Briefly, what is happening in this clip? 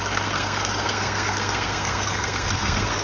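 Water trickling steadily into a koi pond, with a low steady hum underneath.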